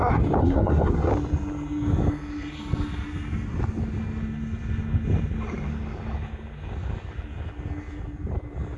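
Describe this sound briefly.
Distant whine of an RC glider's small electric motor and propeller in flight, a thin steady tone that shifts in pitch as the throttle changes. Wind buffets the microphone with a low rumble that swells and fades.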